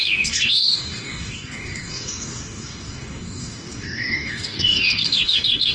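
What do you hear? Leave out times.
Small songbirds singing.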